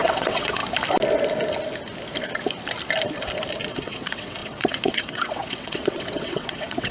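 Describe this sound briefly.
Muffled underwater sound heard through an action camera's waterproof housing: water moving and gurgling around the camera, with many scattered sharp clicks.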